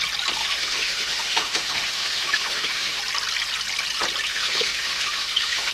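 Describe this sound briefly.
Water trickling steadily over a small stone cascade, with scattered light clicks.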